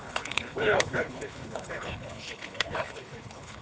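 Rifle cartridges being pressed one by one into a polymer rifle magazine: several sharp clicks, irregularly spaced, with voices in the background.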